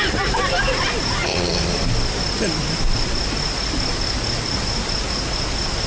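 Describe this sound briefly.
Steady high-pitched chirring of crickets.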